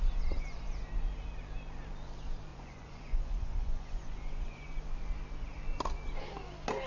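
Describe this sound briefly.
Open-air ambience: a steady low wind rumble with small birds chirping faintly.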